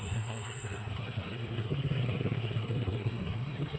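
Motorcycle engines running under way, heard from one bike riding in a group of motorcycles: a steady, low engine rumble.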